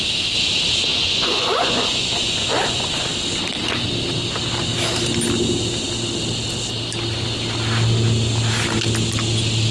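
Steady insect chorus in the bush, with scattered clicks and rustles of small gear being handled and taken out of a fabric organiser pouch.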